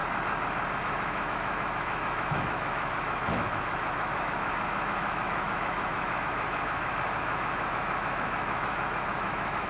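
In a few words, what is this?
fire truck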